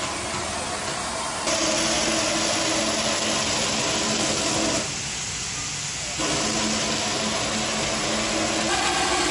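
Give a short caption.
A 5-axis CNC router's Hiteco spindle runs with a steady whine while its cutter mills through a block of foam, making a continuous hissing shred of chips. The level steps up and down a few times.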